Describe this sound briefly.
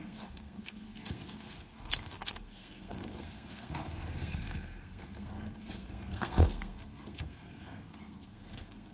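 Firm green slime being squeezed and torn apart by hand: scattered soft crackles, clicks and short tearing sounds.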